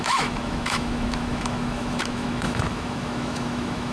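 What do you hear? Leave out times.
Scattered light clicks and knocks of plastic and metal parts being handled as a new radiator cooling fan and its control module are fitted into a plastic fan shroud, with a faint steady hum behind.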